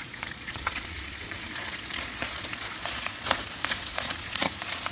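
Crumbled pork sausage sizzling and crackling in its rendered fat in a cast iron skillet as flour is stirred in to start a roux for gravy. A metal spatula scrapes and clicks against the pan now and then.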